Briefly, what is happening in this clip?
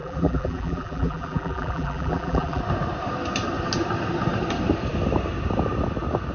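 Melbourne A-class tram running past on its rails and pulling away.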